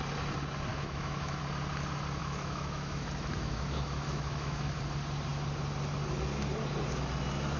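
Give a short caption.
Cummins ISC inline-six diesel engine of a Freightliner FL80 dump truck idling steadily.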